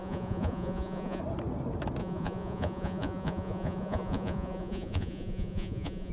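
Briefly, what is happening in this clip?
Plastic juggling clubs being thrown and caught in a two-person passing pattern: a quick, irregular run of sharp clicks and slaps as the clubs land in hands, over steady low background noise.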